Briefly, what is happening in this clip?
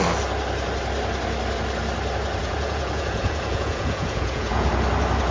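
Grapple truck's engine idling steadily, picking up in several louder stretches.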